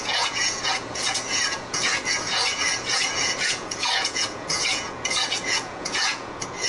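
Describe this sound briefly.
A metal fork stirring melting butter in a frying pan, scraping and clinking against the pan bottom in quick, irregular strokes.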